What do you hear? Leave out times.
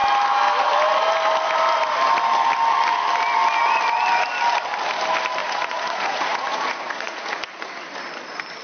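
Large crowd cheering, shouting and applauding in a large stone hall, many voices at once.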